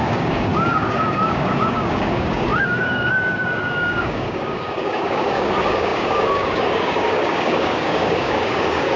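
Roller-coaster mine train rumbling and rattling steadily along its track through a cave. Two high, held squeals rise above the rumble, one about half a second in and a longer one about two and a half seconds in. Near the end there is a hiss of falling water.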